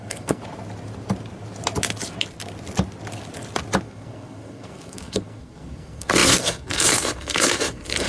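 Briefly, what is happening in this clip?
Hands squeezing, stretching and poking slime, giving sticky clicks and pops.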